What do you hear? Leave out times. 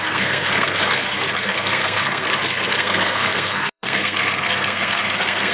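Bobbin braiding machine running steadily, its spool carriers circling the deck as it braids silk cord.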